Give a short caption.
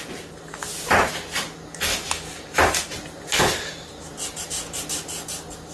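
Markers being handled and set down on a cutting mat.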